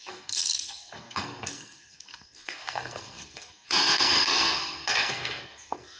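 Metal clanks and knocks of hand tools working on a four-jaw lathe chuck as it is fitted. A few light taps come first, then a loud metallic clatter about three and a half seconds in that rattles away over a second or so, with one more knock shortly after.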